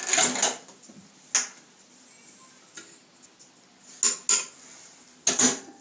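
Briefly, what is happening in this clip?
A microwave oven's door opened and the food in its bowl stirred, with sharp clinks of a spoon against the bowl.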